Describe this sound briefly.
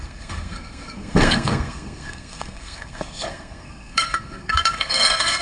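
Cutlery and dishes clinking.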